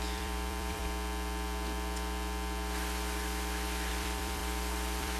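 Steady electrical mains hum with a buzzy row of overtones and a faint hiss, from the microphone and sound system left open between speech.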